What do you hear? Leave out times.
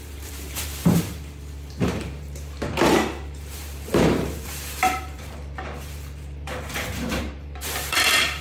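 Kitchen utensils and plastic dishware clattering as a monkey rummages through them on a tiled counter: a string of irregular knocks and rattles, with a steady low hum underneath.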